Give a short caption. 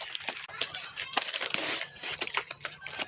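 Brown paper and cardboard packaging being torn and crinkled open by hand: a dense, irregular run of rustles, crackles and small tears.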